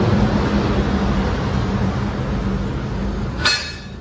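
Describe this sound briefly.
A loud, steady noise with a low hum fades slowly.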